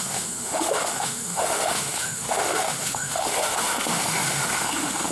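Creek water splashing and sloshing as a mesh bag is dunked and swished in the shallows, in several bursts from about half a second in, then water streaming off the bag as it is lifted out.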